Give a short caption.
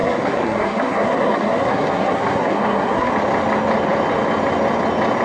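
DB Class 612 diesel multiple unit's diesel engines running under power as it pulls out and draws away, a steady engine sound with many level tones.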